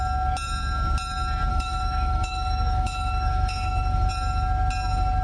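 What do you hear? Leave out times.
Small diesel switcher locomotives running.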